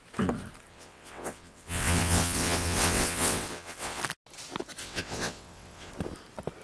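Handling noise on the camera's microphone: scattered small clicks, and a loud rustling about one and a half seconds in that lasts about two and a half seconds and cuts off abruptly.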